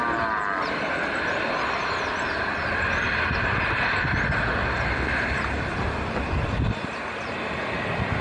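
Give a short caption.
Airbus A320neo's Pratt & Whitney PW1100G geared turbofan engines running at low taxi power as the airliner rolls along the taxiway: a steady jet whine over a broad rumble.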